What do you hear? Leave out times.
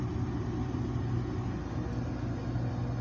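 A steady low hum and rumble, unchanging throughout.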